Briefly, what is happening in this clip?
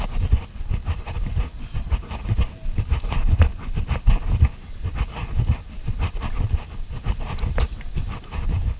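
Wind buffeting a GoPro Hero 4 Black action camera's microphone while walking: an uneven low rumble running throughout, with many small irregular knocks.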